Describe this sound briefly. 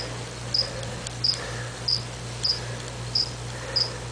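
A cricket chirping.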